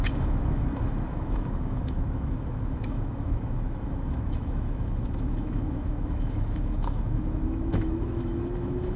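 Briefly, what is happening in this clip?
Ride noise from a camera on the handlebars of a moving electric scooter amid city street traffic.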